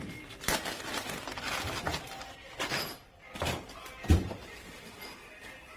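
Handling noise: a plastic bag of fittings rustling, and small plastic push-fit fittings clicking and knocking on a stone countertop, with a thump about four seconds in.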